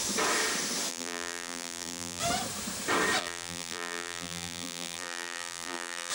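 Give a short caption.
Narrow-gauge tank steam locomotive working slowly, with uneven chuffs and steam hissing around the cylinders.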